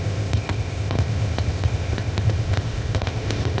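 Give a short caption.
Crackly cockpit audio of a Cessna 150 on final approach: steady hiss and frequent static clicks over a low engine drone.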